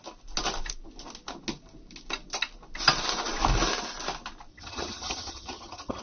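Hanwoo beef sizzling and crackling on a small solid-fuel tabletop grill, with metal tongs clicking against the meat and grate as the pieces are turned and lifted.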